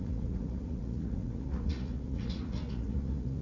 Household Ambience Laundry Room Mic Under Floor 02
Household Ambience Laundry Room Mic Under Floor
Ambience, Household, Laundry, Mic, Room, Under